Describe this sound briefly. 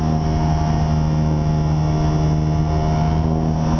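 Model airplane's motor and propeller running steadily with a faint high whine.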